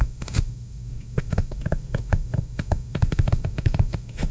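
Stylus tapping and ticking on a tablet screen during handwriting: an irregular run of small sharp clicks over a low steady hum.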